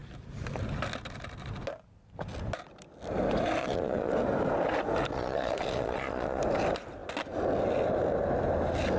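Skateboard wheels rolling over an asphalt court, a steady grinding rumble from about three and a half seconds in. Before it come scattered clacks of the board and a short quiet spell, and about halfway through the rolling breaks off briefly with sharp clacks.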